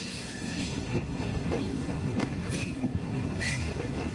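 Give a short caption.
Freight cars rolling slowly past behind a Norfolk Southern GP38-2 switcher, over a steady low rumble. Their steel wheels squeal on and off against the rail many times.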